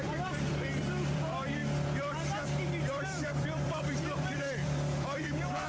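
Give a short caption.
An engine drones steadily at a low, even pitch while a crowd of voices shouts and talks over it, no single speaker clear.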